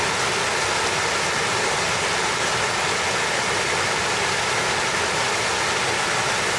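Water rushing steadily over a concrete weir, a constant even hiss with no changes.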